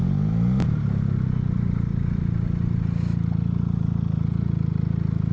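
Benelli motorcycle engine winding down as the bike slows, with a sharp click about half a second in, then idling steadily with an even pulsing beat.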